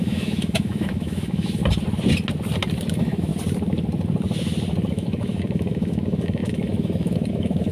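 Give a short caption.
Small boat engine running steadily at idle, an even, unchanging hum, with a few faint knocks.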